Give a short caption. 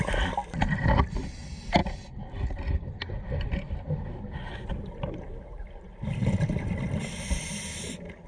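A scuba diver breathing through a regulator, heard underwater.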